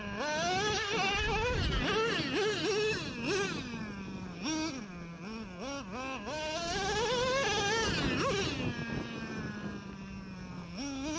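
Traxxas Revo 3.3's two-stroke nitro engine revving up and down in quick throttle bursts, its whine rising and falling. It climbs to a hard rev, settles to a steady idle about eight and a half seconds in, then revs again near the end.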